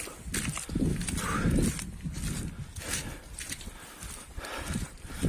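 Footsteps squelching through deep, wet mud at a walking pace.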